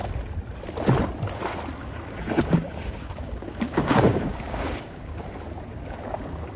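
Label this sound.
sea waves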